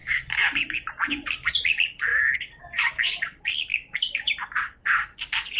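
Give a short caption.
Budgerigar chattering: a fast, nearly continuous run of chirps, clicks and warbles with mimicked human phrases mixed in, one of which the owner hears as "I can tickle your knee".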